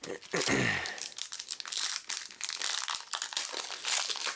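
Wrapper of a 2015-16 Panini Donruss basketball card pack crinkling and tearing as it is handled and ripped open: a dense run of crackles.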